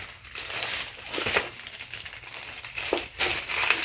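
Plastic poly shipping mailer crinkling and rustling in irregular bursts as it is gripped and pulled at to be opened.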